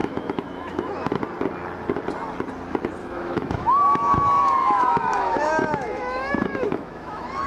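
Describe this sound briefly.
Aerial fireworks going off in a run of bangs and crackles, with many people's voices rising and falling throughout.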